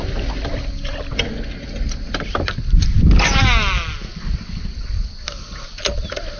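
A cast with a Shimano Curado baitcasting reel: a thump, then the spool whirring and falling in pitch as line pays out and the spool slows. Knocks and clicks of tackle around the boat, with a sharp click near the end.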